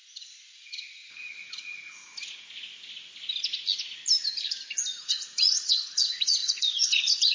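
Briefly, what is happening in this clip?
A songbird singing in woodland.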